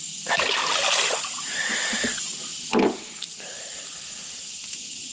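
Water splashing as a released largemouth bass is dropped back into the river beside a boat, with one short sharp splash about two and a half seconds in as the loudest sound and some lighter sloshing before it.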